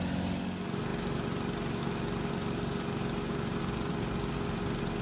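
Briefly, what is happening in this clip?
Small gasoline engine of a gold suction dredge running steadily at constant speed and driving its water pump, with water rushing through the sluice.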